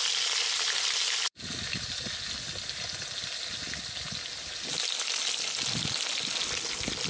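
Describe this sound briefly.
Whole climbing perch (koi fish) frying in hot mustard oil in a metal wok.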